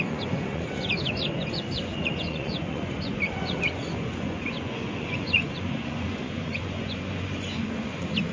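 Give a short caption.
Young chickens peeping over and over: many short, high, falling peeps.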